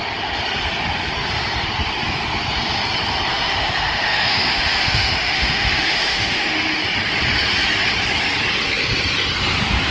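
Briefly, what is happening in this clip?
Steam locomotive approaching under steam: a steady rumble and hiss from its exhaust, growing gradually louder as it nears.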